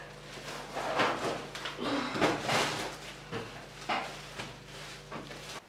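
Plastic shopping bags rustling and crinkling in several bursts as they are set down and opened, over a low steady hum that stops about five and a half seconds in.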